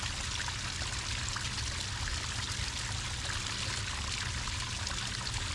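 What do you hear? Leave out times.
Small cascade of water pouring steadily into sand, a continuous pouring and trickling.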